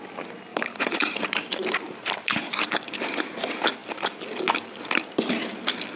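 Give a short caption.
Someone chewing and slurping chicken chow mein noodles.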